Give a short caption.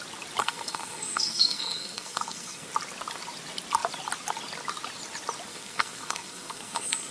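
A small, shallow stream trickling faintly over stones. Brief, high bird chirps come in now and then.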